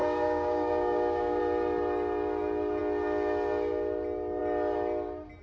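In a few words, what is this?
train horn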